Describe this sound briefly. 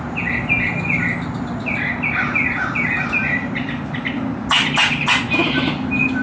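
Squirrel barking.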